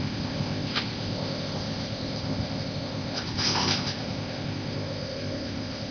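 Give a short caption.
Diesel engines of a tracked excavator and a site dumper running steadily while the excavator loads silt from the drained canal bed into the dumper's skip.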